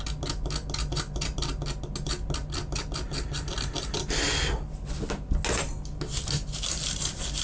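A thin hand tool clicking and scraping against a stripped computer keyboard frame: a fast run of light clicks, several a second, with a longer scrape about halfway through and a sharper click soon after.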